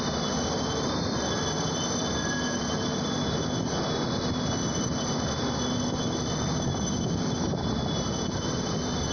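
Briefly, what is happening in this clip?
Steel wheels of a passenger train squealing against the rails on curving track.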